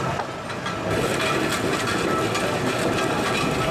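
A heavy engine running steadily at idle, with scattered knocks and clanks. There is a sharp knock about half a second in.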